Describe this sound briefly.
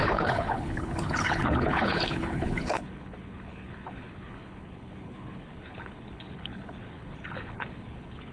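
Kayak paddle strokes.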